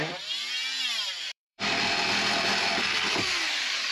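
A corded power tool cutting into a bus's ceiling panel, its motor pitch rising and falling. After a sudden brief break, a rougher, noisier cutting sound follows.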